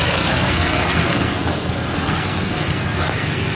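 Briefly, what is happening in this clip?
Steady roadside traffic noise, a continuous low rumble of passing highway vehicles, with faint voices of people nearby.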